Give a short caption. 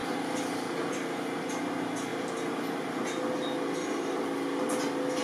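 A steady machine-like hum, with faint scattered ticks and scratches from hand-stitching a leather cricket ball's seam with an awl and thread.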